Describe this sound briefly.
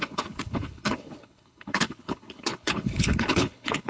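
Sheet-metal parts of a butane camp stove being handled during disassembly: scattered clinks and clatters of metal on metal.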